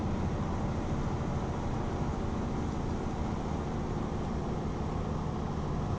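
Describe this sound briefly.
A Kenworth K200's 600 hp Cummins six-cylinder diesel running under load, heard from inside the cab, as the driver works up through the 18-speed Road Ranger gearbox. The engine note shifts as gears change.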